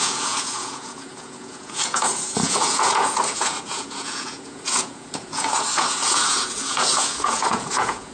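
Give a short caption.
A sheet of 80 g/m² office paper being folded and creased by hand, sliding on a wooden tabletop: irregular rustling and rubbing with sharp crackles as the fold is pressed flat.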